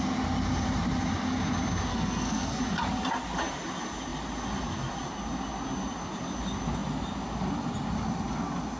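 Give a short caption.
Heavy diesel construction machinery running steadily.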